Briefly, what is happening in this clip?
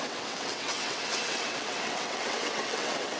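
Double-stack intermodal container train rolling past close by, a steady rumble and rattle of wheels and cars.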